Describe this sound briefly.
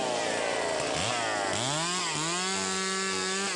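Chainsaw cutting teak wood, the engine pitch rising and falling again and again as it revs into and out of the cut.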